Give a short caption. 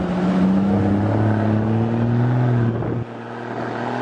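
Motorcycle engine running under way.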